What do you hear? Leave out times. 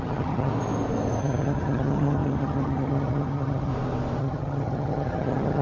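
Passenger car's engine and road noise heard from inside the cabin.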